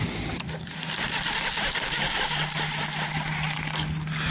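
Boat's electric trolling motor humming steadily, dropping slightly in pitch and getting stronger about two and a half seconds in, with wind noise and small handling clicks over it.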